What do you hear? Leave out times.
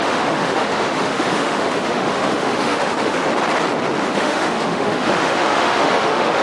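Container freight train rolling past at close range.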